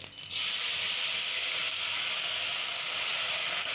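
Onion, garlic and ginger paste dropped into hot mustard oil in a steel pan: a loud sizzle starts about half a second in and carries on steadily as the paste begins to fry.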